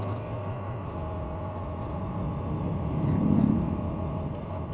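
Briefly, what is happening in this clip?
Motorcycle engines running at idle.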